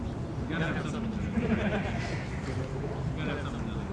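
Soft, indistinct talking from a small group of people, in two stretches (about three-quarters of a second in to past two seconds, and briefly again near the end), over a steady low background rumble.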